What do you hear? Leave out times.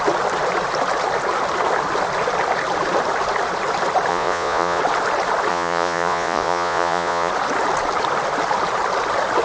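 Stream water rushing and splashing over rocks, a steady, even sound.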